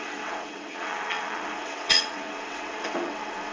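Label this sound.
washing machine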